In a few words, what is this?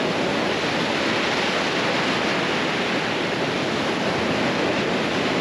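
ocean waves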